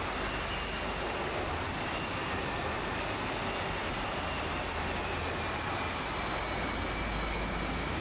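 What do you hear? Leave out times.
Handheld electric rotary polisher running with its foam pad on a car's paint. Its motor gives a steady whine over a rushing noise, and the pitch slowly wavers up and down as the load on the pad changes.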